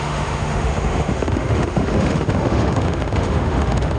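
Steady highway road and wind noise from inside a moving vehicle, with an old Kenworth semi truck running close alongside in the next lane.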